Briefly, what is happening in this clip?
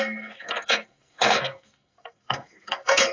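Metal case of a C1-93 oscilloscope being slid off its chassis and handled: scraping and rattling, with several sharp metallic clanks and knocks.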